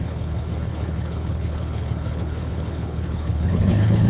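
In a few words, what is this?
car exhaust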